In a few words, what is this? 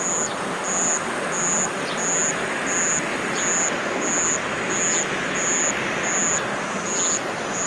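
insect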